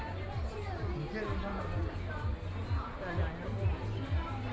Fangbang Road, Shanghai - walking in the street
Line through a variety of shops, Traffic Sound, Walking inside the old neighborhoods, Binaural recording, Zoom H6+ Soundman OKM II